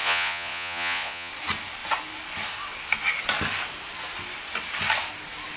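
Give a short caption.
A metal spatula stirs and scrapes pieces of catfish and basil leaves in a frying pan, with irregular scrapes and taps against the pan over a steady sizzle of hot oil.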